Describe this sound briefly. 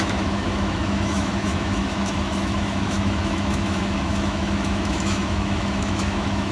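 Stainless-steel pot of water boiling on an electric hob: a steady rush with a constant low hum, and a few faint ticks as dry spaghetti is pushed down into the pot.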